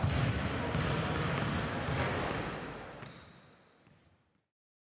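Gym court sounds: basketballs bouncing repeatedly, with short high-pitched squeaks over them. The sound fades out and ends about four and a half seconds in.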